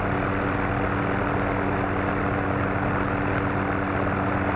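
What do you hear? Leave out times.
Helicopter engine and rotor noise heard on board in flight: a steady, even drone with a constant hum of several steady tones.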